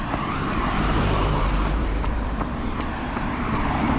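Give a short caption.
A motor vehicle driving past, its engine and tyre noise with a deep rumble swelling and easing, over the regular footfalls of a runner.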